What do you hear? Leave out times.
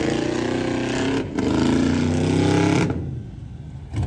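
Chevrolet Silverado pickup's engine revving hard up and down during a burnout, its rear tires spinning and smoking on the asphalt.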